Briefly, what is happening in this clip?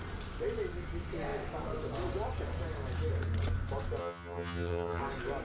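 Soft rustling and sharp little clicks of baseball cards being flipped through by hand, a few snaps standing out now and then, under faint, indistinct background speech.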